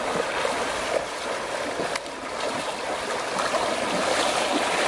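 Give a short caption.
Shallow, fast-flowing river rushing over stones, with legs splashing through the water as people wade across.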